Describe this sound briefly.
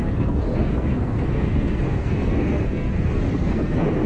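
Wind buffeting the microphone of a bicycle-mounted camera while riding, a loud, steady low rumble.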